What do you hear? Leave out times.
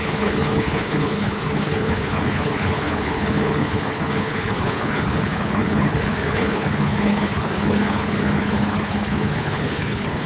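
Double-stack intermodal freight train's well cars rolling past.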